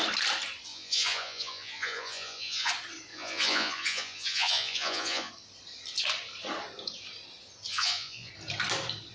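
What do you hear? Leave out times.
Hands sloshing, rubbing and squeezing steamed glutinous rice in a pot of water, rinsing the sticky starch off the grains.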